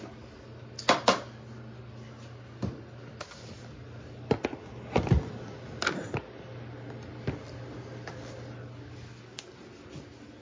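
Scattered knocks and clicks of objects being handled in a small bathroom, a double click about a second in and the loudest a dull thump about five seconds in, over a steady low hum.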